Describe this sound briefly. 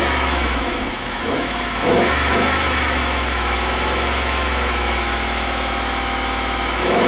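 2011 Jaguar XF's naturally aspirated 5.0-litre V8, heard at the tailpipe, idling and being revved again and again.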